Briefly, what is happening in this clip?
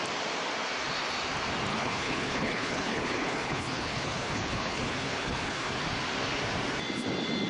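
ATR 42 turboprop airliner running along the runway, a steady rushing engine noise.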